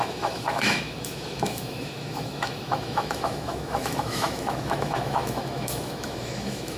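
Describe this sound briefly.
Wooden spoon stirring a thick glue-and-cornstarch paste in a small metal saucepan.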